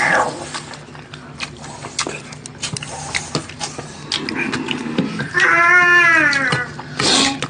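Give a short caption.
Eating by hand from steel thali plates: small clicks, scrapes and smacks of fingers, food and mouths.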